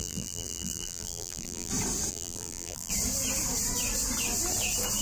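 Steady high-pitched insect chorus, trilling in rapid even pulses, with a few faint short chirps over it.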